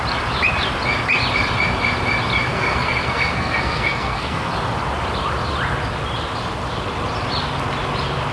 Grugapark, Virchowstr. 167 a, Essen, Deutschland - essen, gruga park, bird free fly areal
Im Gruga Park in der Vogelfreiflug Anlage. Die Klänge der Vogelstimmen.
Inside the Gruga Park in an areal where birds are caged but are enabled to fly around. The sound of the bird voices.
Projekt - Stadtklang//: Hörorte - topographic field recordings and social ambiences